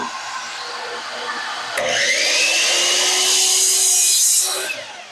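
Compound miter saw switched on about two seconds in, its motor whine rising as it spins up, then cutting through an SPC vinyl flooring plank for about three seconds before the sound drops away.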